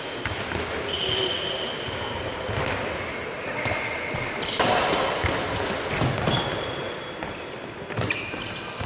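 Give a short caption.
Handballs bouncing on a wooden sports-hall floor at irregular intervals, with short squeaks of players' shoes on the boards as they cut and turn.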